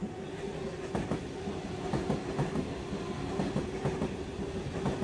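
Sydney Trains Waratah (A set) double-deck electric train running through the station without stopping, with a steady hum and the wheels clacking over the rail joints as the carriages pass.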